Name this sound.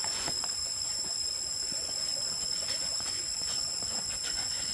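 water splashing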